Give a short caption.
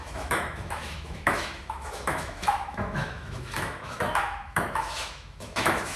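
A table tennis rally.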